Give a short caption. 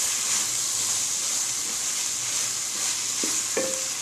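Minced beef and kachnar (bauhinia) buds sizzling in hot oil while being stirred and turned with a wooden spoon in an aluminium pan: a steady frying hiss with a few short knocks of the spoon against the pan.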